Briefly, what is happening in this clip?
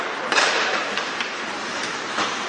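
Youth ice hockey play in a rink: skates scraping the ice, with sharp knocks of sticks, puck and boards.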